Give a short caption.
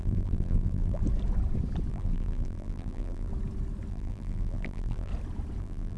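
Wind rumbling on the microphone and water sloshing around a small boat at sea, with a faint steady hum underneath.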